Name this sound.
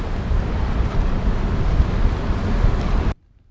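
wind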